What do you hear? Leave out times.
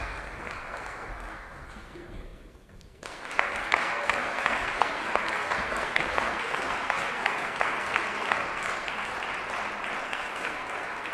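Audience applauding in a concert hall.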